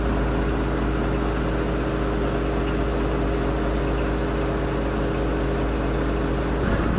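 A fishing boat's inboard engine idling steadily with a constant hum, heard in the engine room. Near the end the steady hum gives way to a rougher, noisier rumble.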